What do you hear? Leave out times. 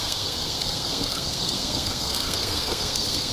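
Steady high drone of insects in the background, with a low rumble and a few faint clicks as a baitcasting reel and lure are handled.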